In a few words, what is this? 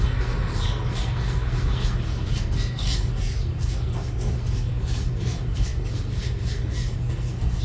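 kitchen handling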